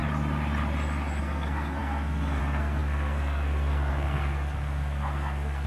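A steady low mechanical hum, like an engine running, with even outdoor background noise.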